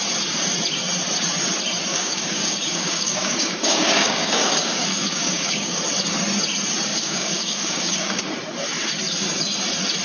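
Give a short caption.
Fiber laser metal-cutting machine cutting sheet metal.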